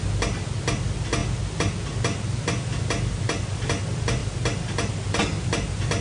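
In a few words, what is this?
radiator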